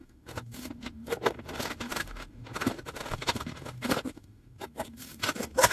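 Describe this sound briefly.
Plastic food-storage bowls and lids being handled and sorted: irregular light clicks, knocks and scrapes as lids are picked up, matched and set down, over a faint steady hum.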